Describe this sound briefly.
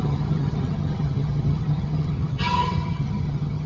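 TECO Line streetcar running past on its rails.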